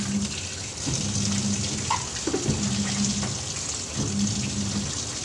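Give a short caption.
Tap water running and splashing while clothes are washed by hand, over a steady hiss.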